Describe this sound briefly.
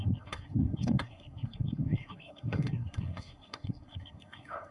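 Young chickens clucking softly while pecking food from a plate, with repeated sharp clicks of beaks on the plate and scattered high chirping.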